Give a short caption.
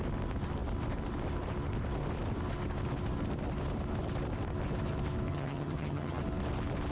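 125 cc single-cylinder motorcycle engine running at a steady speed under heavy wind rush on the microphone.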